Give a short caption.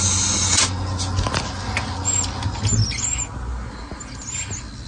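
Fleischmann model railway turntable driven by a replacement Faulhaber motor, its bridge rotating with a quiet, low hum: the smooth, much quieter running of the new motor. Two sharp clicks break in.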